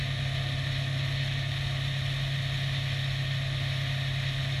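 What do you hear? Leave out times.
Motorcycle engine running at a steady cruising speed: one constant low hum with no change in pitch or loudness.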